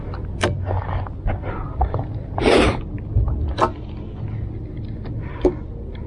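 Handling noise from a spinning rod and reel: scattered small clicks and knocks, with a short loud rushing burst about two and a half seconds in and another near the end, over a low rumble.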